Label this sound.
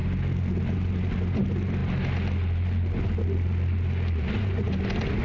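boat engine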